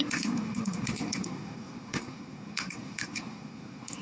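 Keystrokes on a computer keyboard as an email address is typed: a string of irregular, separate key clicks that grow sparser in the second half.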